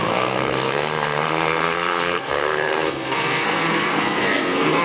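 Dirt bike engines running hard on a motocross track. The engine note climbs as a rider revs up, then breaks off briefly twice, about two and a half and three seconds in.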